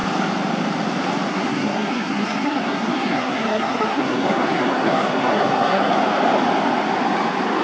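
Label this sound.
traffic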